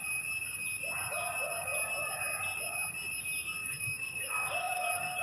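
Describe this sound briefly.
Birds calling in the background in three bouts of quick, repeated chattering calls, over a steady high-pitched whine.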